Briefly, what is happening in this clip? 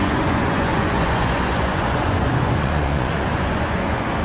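Road traffic noise.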